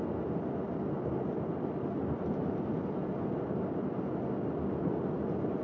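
Steady road and engine noise inside a moving car.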